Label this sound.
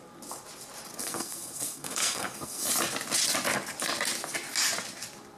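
paper packaging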